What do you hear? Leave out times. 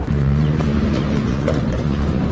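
Street traffic.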